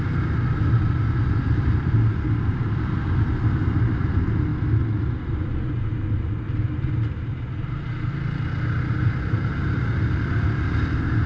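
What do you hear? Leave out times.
Motorcycle engine running while under way, a steady low rumble whose note rises and eases several times.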